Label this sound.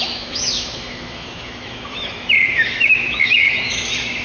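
bird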